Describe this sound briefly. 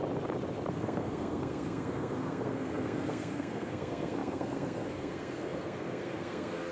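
Steady engine and road-wind noise from a vehicle moving along a road, easing a little as it slows.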